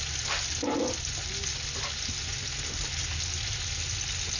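Ribeye steaks frying in olive oil and butter in a hot cast-iron skillet: a steady sizzle, with a few short knocks about half a second in, just under a second in, and near the end.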